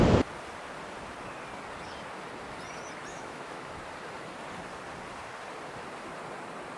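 River water rushing steadily through rapids, an even hiss that does not change. A loud burst of wind and voice cuts off abruptly about half a second in.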